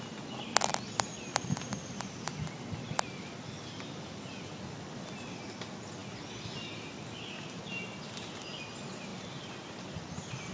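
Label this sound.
outdoor ambience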